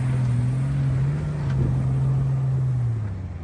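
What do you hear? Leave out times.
Off-road 4x4's engine pulling hard under load.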